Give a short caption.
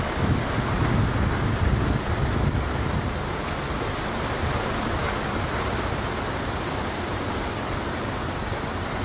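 Steady rush of churning Atlantic sea water and foaming waves.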